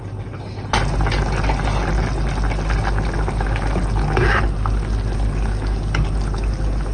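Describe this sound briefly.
Saucepan of lu rou fan, braised pork and boiled eggs in sauce, simmering on a gas stove.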